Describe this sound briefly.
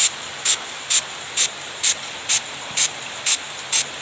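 Plastic trigger spray bottle of water squirted over and over in quick, even strokes.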